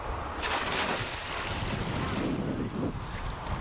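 A person diving off a low wooden dock into lake water: one sudden splash about half a second in, then the water settling. Wind rumbles on the microphone throughout.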